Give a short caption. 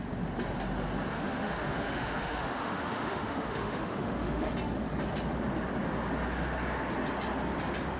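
Heritage diesel multiple unit passing close by over a level crossing.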